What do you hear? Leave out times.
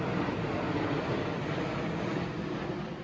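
Twin-engine widebody jet airliner flying low overhead on landing approach.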